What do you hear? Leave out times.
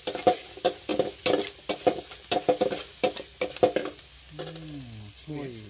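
Metal ladle stirring and scraping in a metal cooking pot.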